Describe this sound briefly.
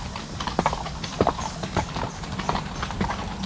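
Horses walking on a dirt trail.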